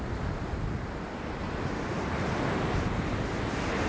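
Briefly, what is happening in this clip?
Ocean surf washing onto the beach, with wind buffeting the microphone.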